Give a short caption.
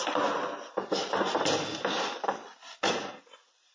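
Hands handling a benchtop VSWR meter and its coaxial cable.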